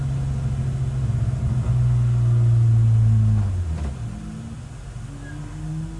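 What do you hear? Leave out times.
BMW SpecE46 race car's 3.0-litre straight-six heard from inside the stripped cabin, running steadily at low road speed.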